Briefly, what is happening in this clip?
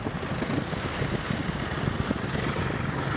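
Wind buffeting the microphone over steady traffic and tyre noise on a wet road.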